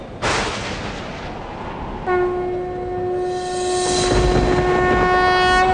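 A rushing swell about half a second in, then a single long horn-like note from a little past two seconds, held at one steady pitch for about three and a half seconds.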